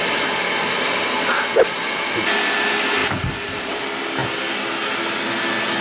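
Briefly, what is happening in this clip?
Xiaomi Roborock robot vacuum running, a steady motor and fan whine with suction noise.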